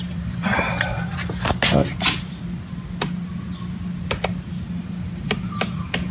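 Plastic clicks of the car's light switch stalk being turned through its positions to work the headlights and fog lights, single clicks spread out with a quick run of them near the middle, over a steady low hum.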